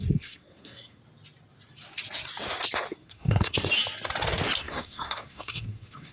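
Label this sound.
lovebird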